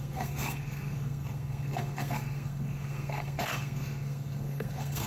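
Santoku knife blade scraping fat and membrane off raw chicken thigh skin on a plastic cutting board: a handful of short, irregular scraping strokes, the strongest about three and a half seconds in, over a steady low hum.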